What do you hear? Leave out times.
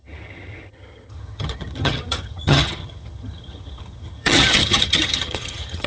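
Scattered knocks and a heavy thump.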